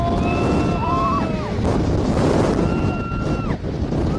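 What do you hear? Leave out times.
Strong wind buffeting the microphone, with a gusting rumble.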